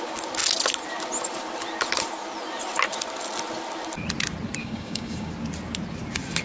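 Clear sticky tape being pressed and wrapped around a rolled-paper limb by hand: a few short crackly rustles in the first three seconds, then faint ticks.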